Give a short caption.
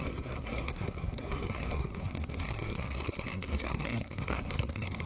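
Motorcycle engine running at road speed under heavy wind rush on the microphone.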